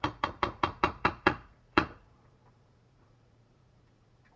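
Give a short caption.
A black plastic spoon stirring penne in thick Alfredo sauce in a stainless steel skillet, knocking against the pan now and then.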